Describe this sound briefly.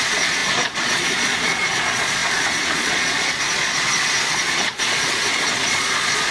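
Large sawmill band saw running and cutting lengthwise through fresh timber: a steady, loud, hissing whir of the blade in the wood.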